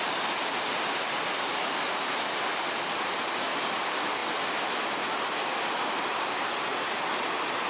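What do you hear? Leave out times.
A large waterfall's steady rush of falling water, a dense unbroken hiss with no let-up.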